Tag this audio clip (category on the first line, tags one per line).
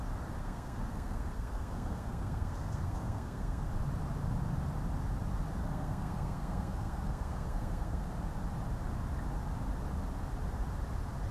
Soundscapes > Nature
Dendrophone
weather-data
alice-holt-forest
raspberry-pi
natural-soundscape
modified-soundscape
phenological-recording
nature
sound-installation
soundscape
data-to-sound
artistic-intervention
field-recording